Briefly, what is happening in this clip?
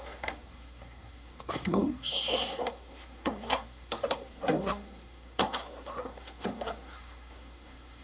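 Threaded steel pushrod being twisted by hand into plastic ProLink-style ball links.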